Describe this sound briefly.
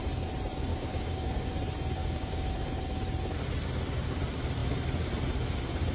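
Helicopter engine and rotor noise.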